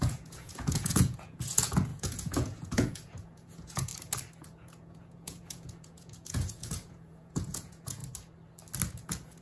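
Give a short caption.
Jack Russell Terrier puppy's claws and paws clicking and scrabbling on a hardwood floor in quick, irregular flurries as it dashes and pounces after a cat-teaser toy.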